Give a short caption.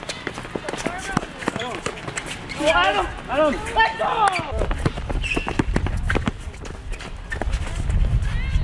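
Pickup basketball on an outdoor court: a ball bouncing on asphalt and scattered short knocks of play, under players' distant voices and shouts.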